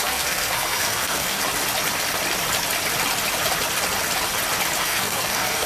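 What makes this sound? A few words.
flowing water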